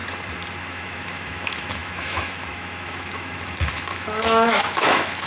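A candy bar's wrapper being picked at and peeled open by hand: scattered soft crinkles and small clicks, with a louder crackle of wrapping near the end. A brief hum of voice comes about four seconds in.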